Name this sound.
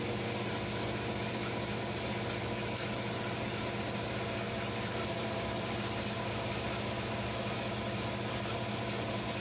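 hum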